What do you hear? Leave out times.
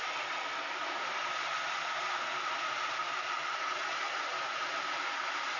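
A hose spray nozzle jets water onto a screen-printing screen to wash out the exposed emulsion.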